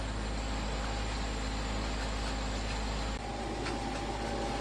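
Sailboat's auxiliary engine running steadily under way, a low drone with a faint higher hum; its tone shifts slightly about three seconds in.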